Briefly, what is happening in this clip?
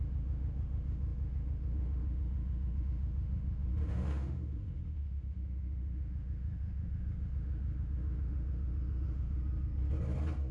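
Saturn Sky Redline's turbocharged 2.0-litre Ecotec four-cylinder idling steadily on six-month-old pump E85, heard from inside the cabin. It is blipped a few times.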